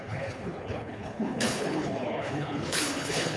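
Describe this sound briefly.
Swords clashing in sparring.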